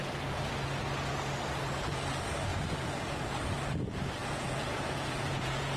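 Engines of a fast workboat passing at speed, a steady low drone, with its wake washing and wind buffeting the microphone.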